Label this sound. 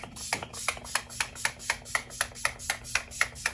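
spray bottle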